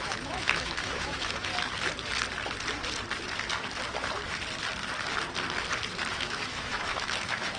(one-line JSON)
{"title": "Łazienki Królewskie, Warszawa, Pologne - Fontanna Pałac na Wodzie", "date": "2013-08-18 18:26:00", "description": "Fontanna Pałac na Wodzie w Łazienki Królewskie, Warszawa", "latitude": "52.21", "longitude": "21.04", "altitude": "87", "timezone": "Europe/Warsaw"}